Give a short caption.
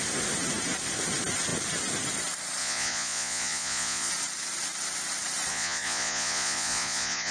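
A highbanker running, its water pump engine going steadily under water rushing through the sluice box.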